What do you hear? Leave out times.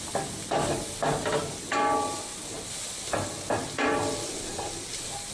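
Wooden spoon stirring and scraping crumbled sausage in a nonstick skillet, cooking the flour into the meat, with a steady sizzle of frying underneath. Scattered sharp knocks of the spoon against the pan, some ringing briefly.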